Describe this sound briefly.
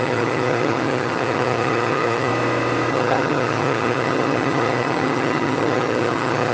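Hydraulic surface grinder with a 1x72 belt-grinder conversion running steadily, its belt and contact wheel spinning clear of the work between grinding passes, a constant hum and whine. A faint click or two is heard along the way.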